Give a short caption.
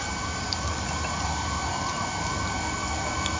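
Urad dal vadas deep-frying in hot oil in a kadai: a steady sizzle.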